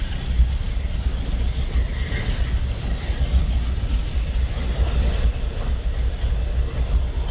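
Amtrak Superliner passenger cars rolling past on the rails, a steady loud rumble and roar.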